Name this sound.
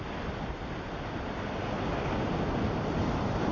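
surf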